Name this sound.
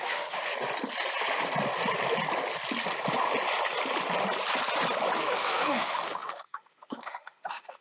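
water splashing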